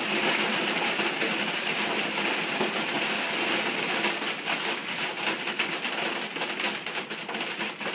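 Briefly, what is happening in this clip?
Hailstones cracking on window glass.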